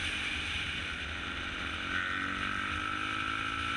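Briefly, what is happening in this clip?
Yamaha ATV engine idling.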